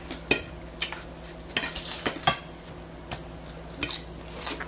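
Eating utensil clicking and scraping against a dish: a string of sharp, irregular clicks, about two a second.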